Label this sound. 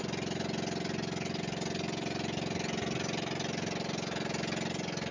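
boat engine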